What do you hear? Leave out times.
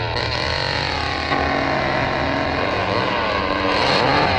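Chainsaw engine revving over and over, its pitch rising and falling.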